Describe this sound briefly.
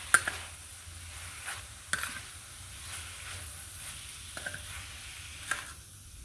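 Chopped sheep liver sizzling in a large steel pan while a metal spatula stirs it, scraping and clinking against the pan now and then.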